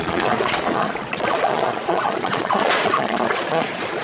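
Wind on the microphone and choppy waves slapping against a small boat's hull, with scattered short splashes and knocks.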